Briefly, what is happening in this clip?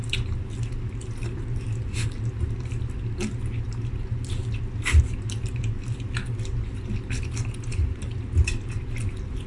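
German Shepherd puppies, a little over three weeks old, lapping goat milk from a shallow tray: many small, irregular wet clicks and slurps, with a low steady hum underneath.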